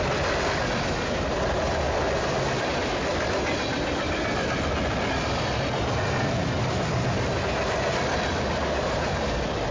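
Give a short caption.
Railroad cars of a BNSF train rolling past, a loud steady rush of wheels on rail that does not let up.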